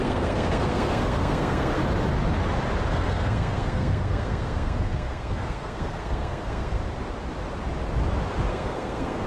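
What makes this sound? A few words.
ocean waves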